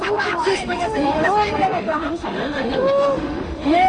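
A group of people chatting, several voices talking at once.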